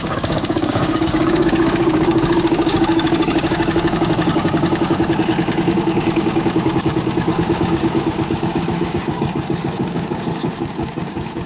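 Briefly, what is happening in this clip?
Power tiller's single-cylinder diesel engine running and chugging as the walking tractor is driven.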